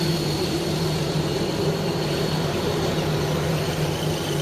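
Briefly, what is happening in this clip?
Steady drone of aircraft and ground-vehicle engines on an airport apron, with a high steady whine over a low hum.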